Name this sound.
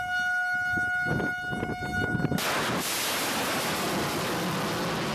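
missile launch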